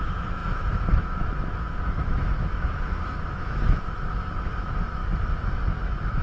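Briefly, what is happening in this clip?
Wind buffeting the microphone while riding a Yamaha motor scooter, with the scooter's engine drone running steadily underneath as a constant high tone. A few faint clicks come through along the way.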